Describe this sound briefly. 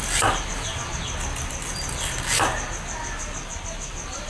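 Meat cleaver chopping through ginger onto a thick wooden chopping block.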